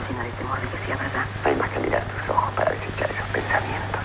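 Muffled, narrow-sounding speech from an old film soundtrack over a steady low hum.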